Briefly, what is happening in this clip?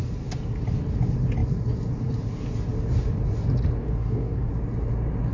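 Steady low rumble of a car's engine and tyres, heard from inside the cabin while driving, slowly growing louder.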